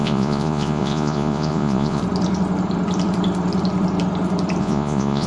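Cumin seeds sizzling in hot oil in a frying pan, with many small scattered pops and crackles over a steady low hum.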